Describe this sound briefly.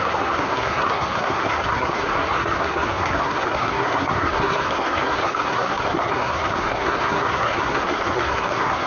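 Shallow stream rushing and splashing over rocks, close by: a steady, even rush of water.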